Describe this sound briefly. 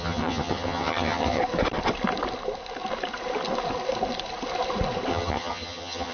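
Underwater sound picked up by a camera in a waterproof housing: irregular clicks and crackles, bunched in clusters.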